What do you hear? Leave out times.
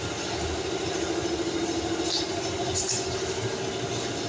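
A steady, wavering drone runs throughout, with about a dozen short light clicks and knocks scattered through it.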